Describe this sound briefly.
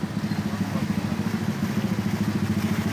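Small outboard motors on inflatable boats running on the water.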